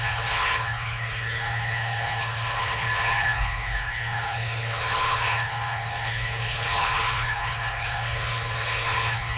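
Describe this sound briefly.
Electric hair clippers running with a steady buzz, a low hum with a stack of higher overtones, as they work through long hair.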